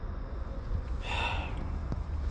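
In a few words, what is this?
breathing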